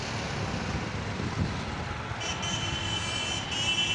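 Street traffic, a steady rumble of motor vehicles passing. In the second half a high-pitched vehicle horn sounds for about two seconds.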